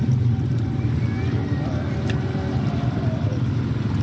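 A steady, loud, low motor drone, the sound of an engine or motor running without a break.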